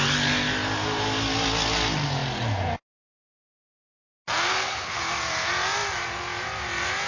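A vehicle engine running while driving, its pitch dropping as it slows, then cut off abruptly. After a short gap of dead silence, a second stretch of engine noise with a wavering pitch.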